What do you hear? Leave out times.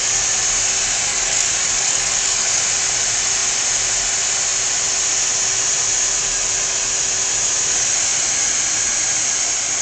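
F/A-18 Hornet twin jet engines and rushing air heard from inside the cockpit: a loud steady roar with a thin steady whine.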